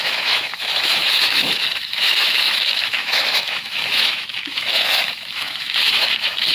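Thin plastic bag crinkling and rustling as flour is shaken out of it into a plastic plate, in an uneven, continuous rustle with small crackles.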